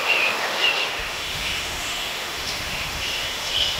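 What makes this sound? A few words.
birds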